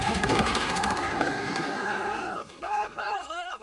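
A wooden catapult is fired, a sudden loud crash and rush of noise, as a man in its seat is flung into the air with one long held scream that falls away after about two and a half seconds, followed by a string of short yells.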